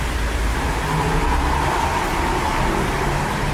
Nikoloyamskaya Ulitsa, Moskva, Russia - cold II